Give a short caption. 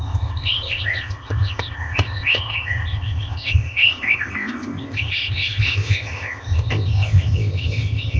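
Birds chirping busily, many short quick calls one after another, over a steady low hum.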